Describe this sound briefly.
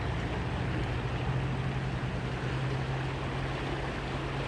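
Shallow creek rapids rushing over rocks in a steady, loud rush.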